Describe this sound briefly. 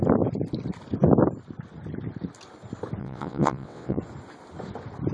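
Wind gusting against the microphone in irregular rumbling bursts.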